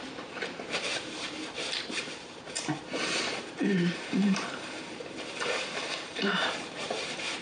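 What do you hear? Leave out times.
Paper napkin crinkling and rustling as greasy hands are wiped, with chewing and a few brief vocal sounds from the eater.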